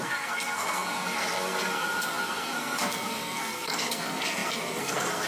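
Steady hum of sawmill machinery with a thin high whine, over scattered clicks and knocks from the timber being handled. One sharp knock comes about two and a half seconds in.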